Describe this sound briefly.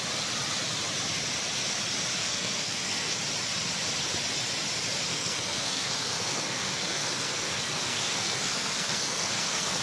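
Waterfall spilling down a rock face into a pool: a steady rushing hiss of falling water, getting gradually a little louder.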